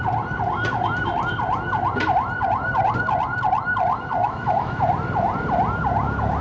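Emergency-vehicle siren in a fast yelp, its pitch sweeping up and down about four times a second without a break, over a low rumble of road traffic.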